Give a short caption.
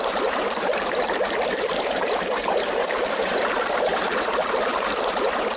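River water flowing and trickling, a steady babble with many small quick splashes.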